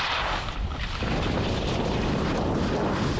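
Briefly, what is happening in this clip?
Wind buffeting the camera microphone during a downhill ski run.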